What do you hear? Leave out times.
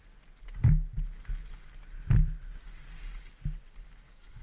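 Mountain bike riding down a leaf-covered forest trail, heard from a helmet camera.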